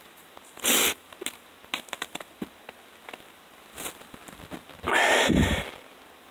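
Handling noise from a phone camera being moved: a short rustle about half a second in, a few faint light clicks, then a louder rustle with a low thud about four and a half seconds in as the camera swings round.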